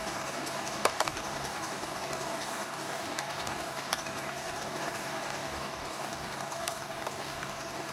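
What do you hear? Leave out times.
An engine running steadily at idle, with a few short sharp knocks as a hoe strikes the soil.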